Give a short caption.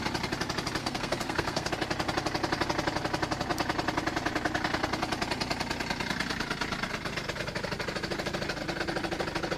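Minarelli 50 cc two-stroke scooter engine idling steadily with a fast rattling beat, its pitch shifting only a little.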